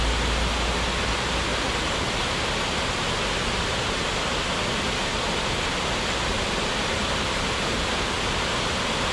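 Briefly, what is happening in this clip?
Steady, even rush of falling water from a waterfall.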